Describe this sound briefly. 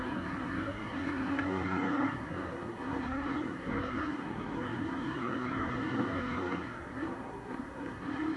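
Motorcycle engine running while riding.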